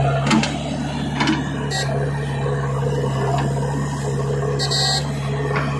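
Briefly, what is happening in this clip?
Diesel engines of a JCB 3DX backhoe loader and a tractor running with a steady low hum.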